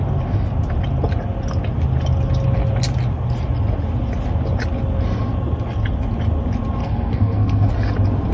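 Close-miked biting and chewing of a fried, potato-cube-coated corn dog, with small wet clicks of the mouth. Under it runs a steady low hum of the car.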